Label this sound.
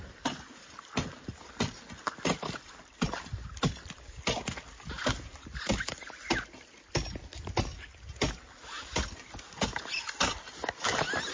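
footsteps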